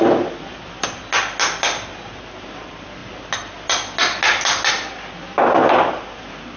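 A small hammer tapping a small metal pin, metal on metal with a short ring after each blow: four quick taps, a pause, then a faint tap and five more in quick succession. A short, duller sound comes near the start and again, louder, near the end.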